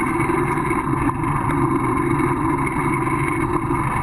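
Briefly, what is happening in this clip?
Minsk two-stroke motorcycle engine running at low speed, its pitch rising and falling several times as the throttle is worked.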